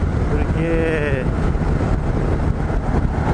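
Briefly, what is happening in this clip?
Yamaha XT 660Z Ténéré's single-cylinder engine running at a steady highway cruise, with wind rushing over the microphone.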